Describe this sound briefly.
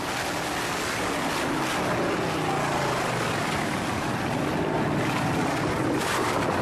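A procession of cruiser and touring motorcycles riding slowly past one after another, several engines running at once and revving up and down as each bike passes.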